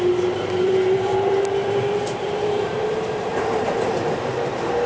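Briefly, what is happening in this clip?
Keihan electric train heard from inside the front cab.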